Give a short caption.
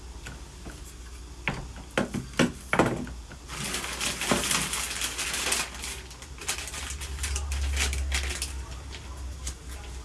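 Clear plastic bag rustling and crinkling.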